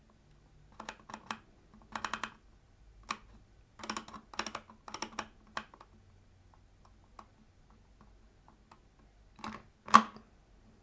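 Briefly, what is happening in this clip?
A vintage Dymo-style embossing label maker being used. Its letter wheel clicks round through its detents in short bursts of fast clicks, and the handle is squeezed to emboss letters into the plastic tape.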